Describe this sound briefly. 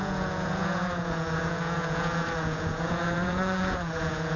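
Blade 350 QX quadcopter's four brushless motors and propellers running, heard from the camera mounted on the craft.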